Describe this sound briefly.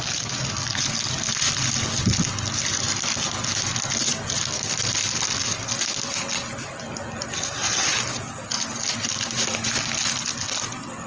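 Plastic parcel wrapping and brown packing tape being slit with a razor blade and torn open by hand.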